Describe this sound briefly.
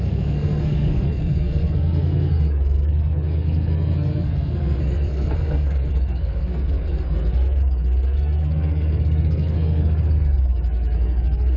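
Off-road vehicle's engine running at low speed, its rumble swelling and easing as the throttle changes.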